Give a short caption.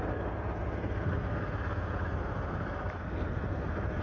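Steady wind rumbling on the microphone over open water, a low buffeting noise without a clear pitch.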